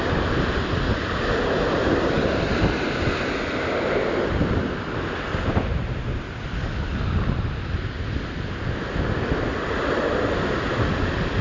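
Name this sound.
ocean surf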